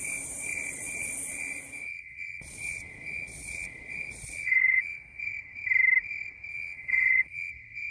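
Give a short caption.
Crickets chirping in a steady, rapid pulsing trill.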